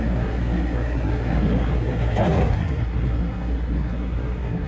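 Steady low hum of the Dulles airport AeroTrain people mover standing at a station, with a brief rush of noise about two and a half seconds in.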